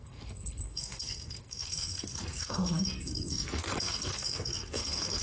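A small bell on a kitten's collar jingling in quick, uneven shakes as the kitten scrambles and plays, starting about half a second in.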